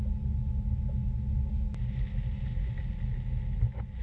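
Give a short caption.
Cabin cruiser underway, its engine running with a steady low rumble and a faint hum.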